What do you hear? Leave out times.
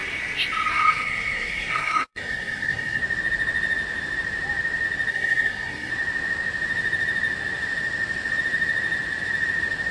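Insect chorus.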